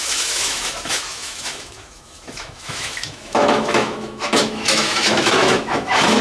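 Rustling of packaging, then a quiet moment and a run of short clattering knocks from about three seconds in, as the air fryer's trays and accessories are handled.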